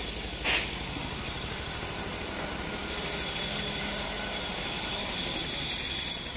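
Steady machinery running, a low pulsing rumble with a hiss over it, and one sharp knock about a second in.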